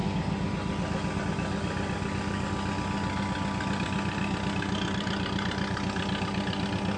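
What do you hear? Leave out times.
A small engine running steadily, a hum of unchanging pitch, with a few faint clicks and knocks over it.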